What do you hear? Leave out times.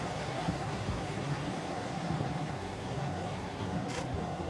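A vehicle's engine running steadily as it drives through deep floodwater.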